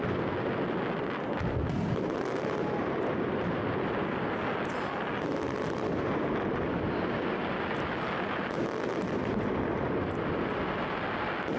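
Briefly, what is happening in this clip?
Aerial fireworks display: a dense, continuous barrage of shell bursts, the bangs following one another with no pause.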